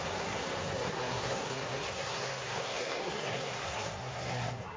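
Engines of full-size demolition derby cars running and revving in the arena, their pitch rising and falling.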